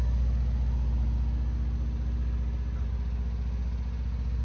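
Marine diesel generator set (20 kW Onan) running steadily in the engine room, a loud, even low hum.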